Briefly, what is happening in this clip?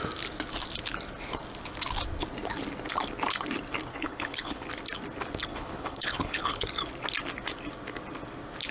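A person chewing a chicken wing close to the microphone: irregular wet mouth clicks and smacks.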